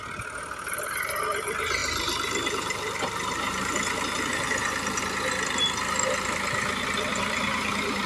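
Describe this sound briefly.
Massey Ferguson 260 tractor's diesel engine running under load as it pulls a potato planter through damp soil, labouring as the wheels slip.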